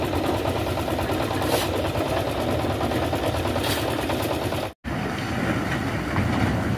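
Steady engine noise from a concrete mixer running. It cuts out suddenly for an instant a little over halfway through, then heavy truck engines carry on.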